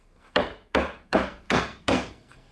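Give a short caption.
Wooden mallet knocking a walnut bumper strip down onto a glued plywood edge.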